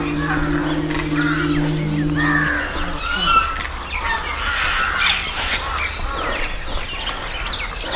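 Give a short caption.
Birds chirping and calling over and over, with a steady low rumble underneath.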